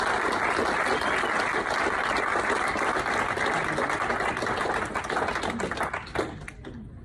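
Audience applauding, a dense patter of many hands clapping that dies away about six and a half seconds in.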